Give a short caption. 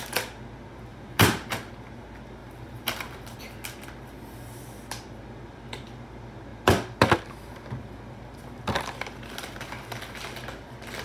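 Plastic water bottle being flipped and knocking down onto a tile floor again and again, a series of sharp clacks at irregular intervals.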